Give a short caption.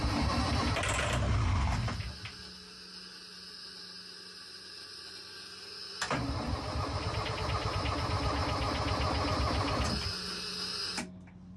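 Commer TS3 three-cylinder two-stroke opposed-piston diesel turned over on the starter with ether starting fluid.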